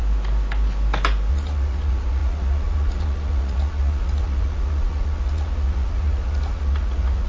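Scattered clicks of a computer mouse and keyboard, a small cluster about a second in, over a steady low electrical hum.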